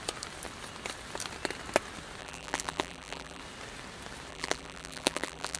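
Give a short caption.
Scattered sharp clicks and taps of aluminium tent pole sections being handled and fitted together, over a steady hiss.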